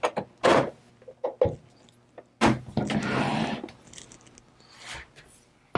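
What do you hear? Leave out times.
Handling noise: scattered clicks and light knocks from a metal rotary leather hole punch being turned over in the hands and leather earring pieces set down on a tabletop.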